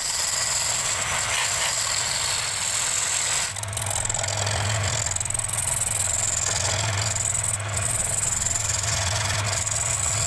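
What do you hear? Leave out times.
Wood lathe running while a hand-held turning tool cuts the outside of a spinning wooden bowl: a steady hissing scrape of shavings coming off over the low hum of the lathe, with brief pauses in the cut.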